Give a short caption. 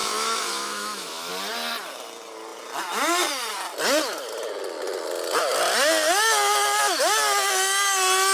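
Petrol chainsaw cutting into a thick tree trunk, its engine pitch repeatedly dipping as the chain bogs in the cut and climbing back as it revs up again.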